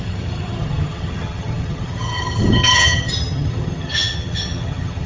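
Small metal parts clinking: one sharp clink that rings briefly about halfway in, a lighter one just after it, and two more light clinks about a second later.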